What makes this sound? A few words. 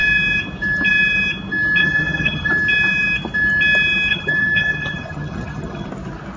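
level crossing alarm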